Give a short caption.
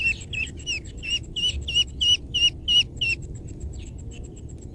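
Ducklings peeping.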